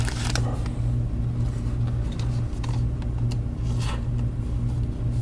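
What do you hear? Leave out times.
Trading cards being handled and laid on a wooden tabletop, making a few faint clicks and rustles over a steady low hum.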